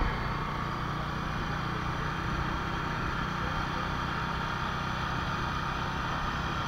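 Motorcycle engine running at a steady cruising speed on the move, under a constant rush of road and wind noise.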